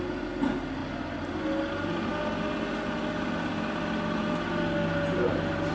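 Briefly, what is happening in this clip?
Combustion engine of a truck-mounted forklift running as it drives up to the garage with a loaded pallet, getting steadily louder as it comes closer.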